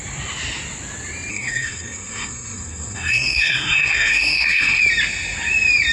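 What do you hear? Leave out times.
A flock of black cockatoos calling.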